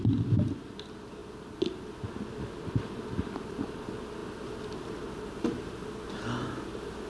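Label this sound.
cough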